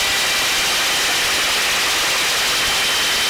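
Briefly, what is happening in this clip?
Hovering helicopter's turbine engine and rotor, loud and steady, with a high whine running over the roar.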